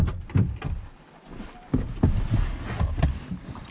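A few sharp knocks and thumps with rustling in between: someone moving about and handling things inside a car.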